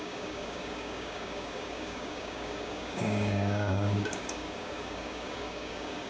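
Two quick computer mouse clicks just past the middle, right after a brief low hum about a second long. Faint steady room hiss throughout.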